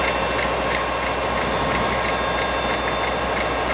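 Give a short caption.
GWR Class 800 IET train moving slowly past at close range: a steady mechanical running noise with several steady tones and a fast, light repeated ticking.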